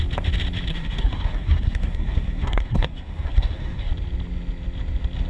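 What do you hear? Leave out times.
An engine running steadily at an even pitch.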